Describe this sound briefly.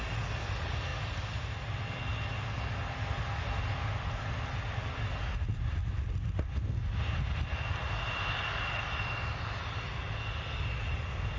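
Airbus A220's Pratt & Whitney PW1500G geared turbofan engines running at idle: a steady high whine over a constant low rumble.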